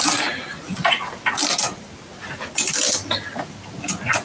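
Ratchet wrench clicking in short, irregular bursts while the stem bolts on an e-bike are loosened so the fork can be turned around, with a sharp click at the start.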